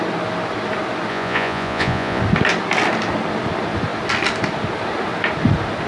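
Small plastic flower-shaped interlocking blocks clicking and rattling as they are pressed together by hand, in scattered short clicks, several close together around the middle, over a steady background hiss.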